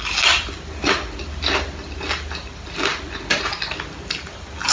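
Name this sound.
chewing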